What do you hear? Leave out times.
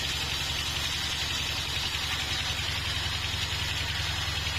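Band sawmill running steadily as its blade rips lengthwise through a log: a constant low motor hum under a steady hiss from the blade cutting the wood.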